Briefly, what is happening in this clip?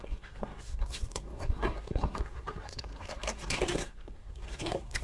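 Close-miked crunching and chewing of gim bugak, crisp fried laver-seaweed chips, eaten with mouthfuls of rice and soy-sauce marinated crab; dense crackling bites run throughout.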